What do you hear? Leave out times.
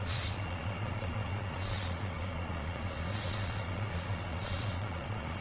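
Heavy diesel tow trucks' engines running steadily, with a faint steady high whine.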